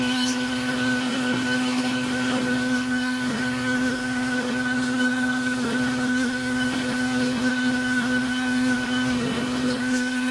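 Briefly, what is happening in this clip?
A CNC router spindle is running steadily with a high, even whine while a fine engraving bit carves a hardwood board. A few faint ticks sound over the machine noise.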